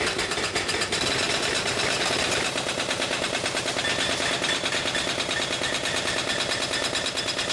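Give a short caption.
Hydraulic breaker on a Caterpillar tracked excavator hammering a concrete bridge deck in rapid, steady blows.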